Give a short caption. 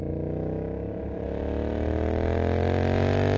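Royal Enfield Continental GT 650's parallel-twin engine through open Emgo cafe mufflers with no dB killers, heard while riding.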